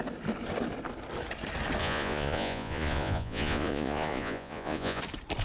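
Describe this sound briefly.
Vitus Sommet full-suspension mountain bike running fast down a dry, loose dirt trail: steady tyre noise on the sandy soil, with the bike rattling over the bumps.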